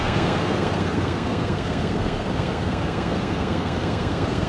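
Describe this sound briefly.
Steady rush of water pouring over a rocky ledge into a churning, foaming pool, like a small waterfall or rapids on a dropping tide.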